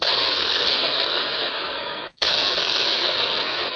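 Loud steady hiss that starts abruptly, cuts out for a moment about two seconds in, then comes back just as abruptly.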